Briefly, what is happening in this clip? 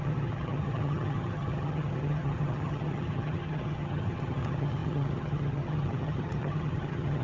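A low, steady engine hum with no change in pitch.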